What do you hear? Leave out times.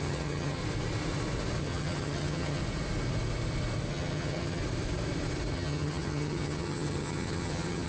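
Steady in-flight cabin noise inside an Avro RJ85 airliner: the even rush of airflow and its four turbofan engines, with a faint high tone running through it.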